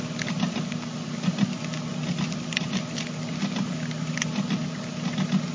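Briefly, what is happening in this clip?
Campbell's dwarf hamsters nibbling seeds from a millet spray and moving over paper bedding: faint, irregular small clicks and crackles, over a low steady hum.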